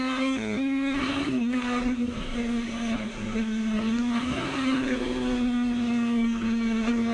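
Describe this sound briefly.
Classic Honda racing motorcycle engine running hard at high revs, heard from on board with wind noise.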